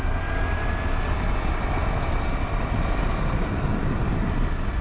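Scooter riding along the road: heavy wind rumble on the microphone over the engine and tyre noise, with a faint whine rising in pitch in the first second or so.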